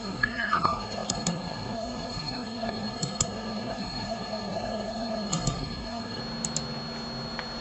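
Computer mouse clicking, faint: about five clicks spread over the seconds, each a quick press-and-release pair, over a steady low hum.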